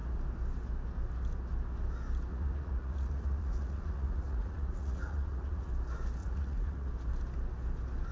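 Steady low outdoor rumble with an even noisy hiss over it, and a few faint short chirps now and then.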